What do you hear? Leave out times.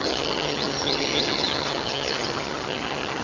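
Steady rush of a flowing stream with birds chirping on and off over it.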